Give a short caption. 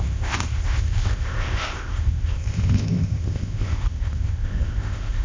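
A domestic cat purring, a steady low rumble, while a hand strokes its neck, with faint rustles of fingers in its fur.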